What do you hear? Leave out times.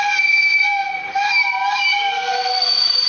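Narrow-gauge steam locomotive approaching with its exhaust beating rapidly.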